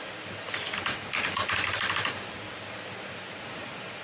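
A quick run of about ten light clicks over about a second, from working a computer's input devices.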